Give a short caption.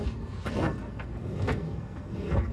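A few scattered sharp knocks and scrapes.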